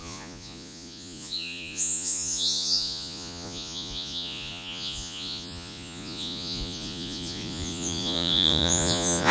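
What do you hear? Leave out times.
Birds chirping and calling over a steady outdoor background hiss, many short high chirps and whistles overlapping.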